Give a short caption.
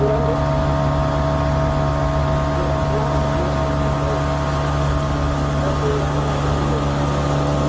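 A few light clicks and knocks.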